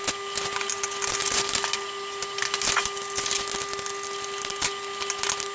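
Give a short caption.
Irregular light clicks and knocks of locking pliers, a screwdriver and the plastic housing as a dishwasher wash pump is taken apart, over a faint steady hum.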